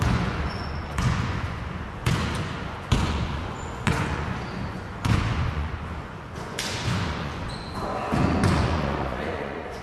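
A series of irregular heavy thuds, about one a second, each trailing off with some ringing.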